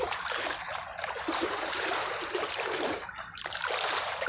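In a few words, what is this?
water lapping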